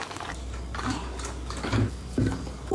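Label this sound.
kitchen utensils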